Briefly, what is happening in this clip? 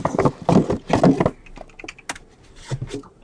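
Cardboard trading-card boxes being taken out of a shipping case and stacked on a table: a run of knocks and thunks as boxes are set down, with cardboard scraping and rustling.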